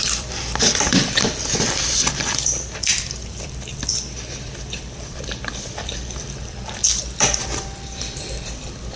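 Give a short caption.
A person chewing and biting fried eggplant and rice, close to the microphone, eating by hand. Short, sharp mouth smacks and clicks are scattered through the chewing.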